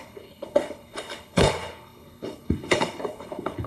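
Plastic clicks and knocks from a toy Nerf crossbow being handled, with one loud sharp snap about one and a half seconds in and a cluster of smaller clicks near the end.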